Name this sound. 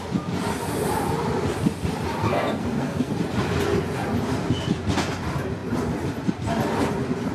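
freight train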